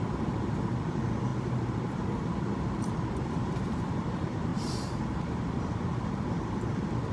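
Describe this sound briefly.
Steady cabin noise inside a Boeing 737-800 in flight: the even rush of airflow and engines with a constant low hum.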